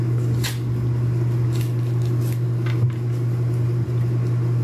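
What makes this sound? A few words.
rooster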